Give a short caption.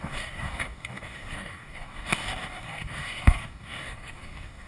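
Wind on the microphone and light water sounds around a wading angler.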